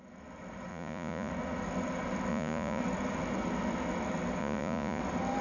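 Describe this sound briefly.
JR 115 series DC electric multiple unit running on the rails: steady train running noise in three short stretches, each cut off and faded back in.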